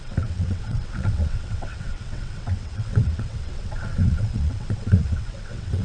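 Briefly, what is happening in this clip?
Small boat drifting on choppy water: an uneven low rumble of wind and water against the hull, with a few light knocks.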